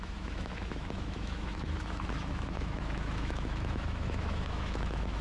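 Steady rain falling, a constant hiss with many individual drops ticking sharply and irregularly. The rain is heavy.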